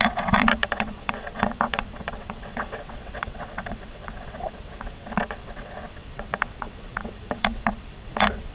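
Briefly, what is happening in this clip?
Clusters of sharp clicks and knocks, muffled as heard by a camera underwater below the ice. There are three runs of rapid tapping.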